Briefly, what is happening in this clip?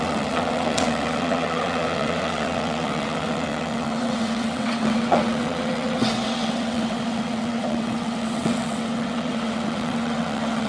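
Volvo EC160BLC crawler excavator's diesel engine running steadily under hydraulic load.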